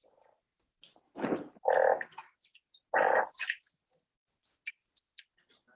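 Frog croaking from a film soundtrack: three short, loud croaks in the first half, the last two about a second apart, followed by a few faint high clicks.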